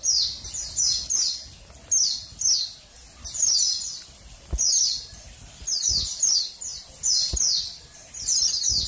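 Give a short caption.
Female white-eye (pleci) calling.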